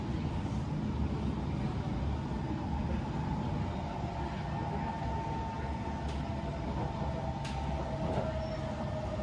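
SMRT Kawasaki C151 metro train running, heard from inside the carriage: a steady rumble of wheels on track with a motor whine, one tone of which falls slowly in pitch in the second half. A couple of faint clicks near the middle.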